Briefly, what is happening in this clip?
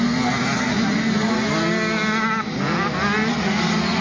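Off-road race engines from motocross bikes and quads revving as they ride past, several at once.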